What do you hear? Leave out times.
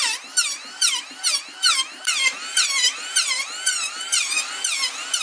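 Handheld electric planer cutting wood.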